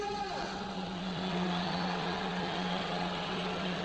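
Live rock-concert recording between songs: a held chord dies away with a falling pitch about half a second in, leaving crowd noise over a steady low amplifier hum.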